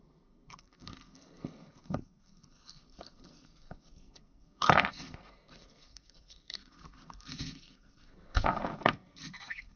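Small RC drivetrain parts being handled and worked at a bench: scattered clicks, taps and scrapes of plastic and metal pieces, with two louder crunchy clatters, about four and a half and eight seconds in.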